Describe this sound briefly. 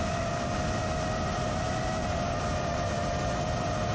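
A 5-inch FPV quadcopter's brushless motors (T-Motor F40 Pro III, 2400 KV, spinning HQProp 5453 props) whining at a steady pitch in flight, with a low rumble underneath.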